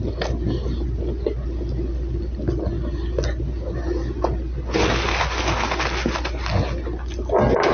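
Close-miked chewing of a fried onion ring: soft wet mouth clicks and crunches. About five seconds in comes a longer hissing noise, and near the end a short louder sound.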